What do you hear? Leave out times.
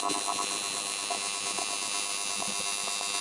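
AC TIG welding arc from an Arccaptain TIG200P on thin aluminium sheet, pulse on: a steady electric buzz with hiss and hum.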